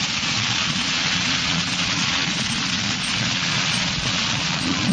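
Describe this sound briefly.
Heavy rain hitting a car's windshield and roof in a severe thunderstorm, heard from inside the moving car as a steady, dense hiss over a low rumble.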